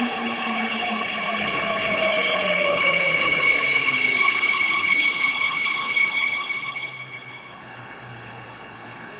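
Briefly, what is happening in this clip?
Seoul Line 2 subway train pulling in and braking: its motor whine glides down in pitch.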